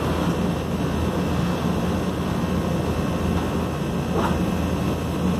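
Steady low hum and hiss of background room noise, even throughout, with no distinct events.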